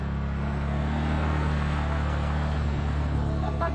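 Side-by-side UTV's engine running steadily at low speed, with a steady rush of tyre noise on a wet dirt road.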